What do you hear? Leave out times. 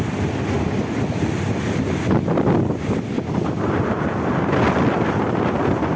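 Wind buffeting the microphone over the rush of water and spray along the hull of a fishing boat under way in choppy sea, with a boat engine running underneath.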